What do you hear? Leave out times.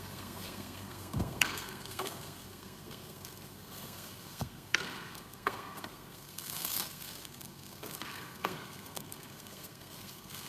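Packing noise: plastic film rustling and crinkling, and bamboo pizza peels knocking and clattering as they are handled, in irregular short bursts over a steady low hum.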